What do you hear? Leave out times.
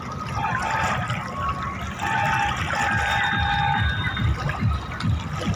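River water lapping at the bank.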